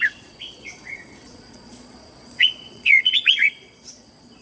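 Red-whiskered bulbul singing: a short run of quick whistled notes at the start, then a longer phrase of sharp, downslurred whistles about two and a half seconds in.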